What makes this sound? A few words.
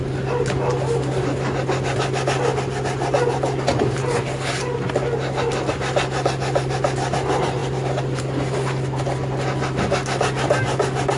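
knife cutting foam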